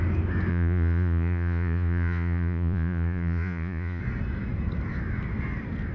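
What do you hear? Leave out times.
A dense, continuous chorus of many birds calling over one another.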